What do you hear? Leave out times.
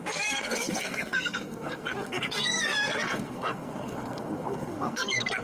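Water sloshing and splashing around a camera held at the surface, broken by about seven short, squeaky pitched calls that rise and fall in pitch.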